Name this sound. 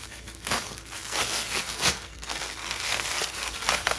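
paper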